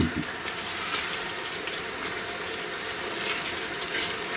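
Wet prawn masala bubbling over a high flame in a non-stick pot, its liquid being cooked off, with a few light scrapes of a silicone spatula stirring it.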